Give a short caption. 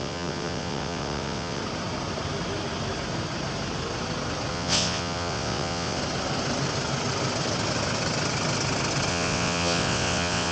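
Farm tractors driving slowly past, their diesel engines running steadily.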